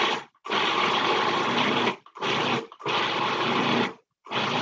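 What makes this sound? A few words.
food processor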